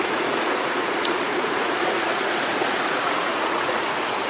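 Shallow stream running steadily over stones and gravel.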